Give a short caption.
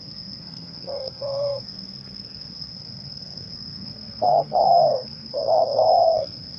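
Spotted doves cooing in repeated low phrases.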